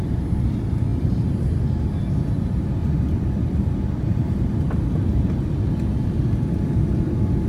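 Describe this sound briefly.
Jet airliner cabin noise heard from a window seat: a steady low rumble of the engines and the plane moving on the ground.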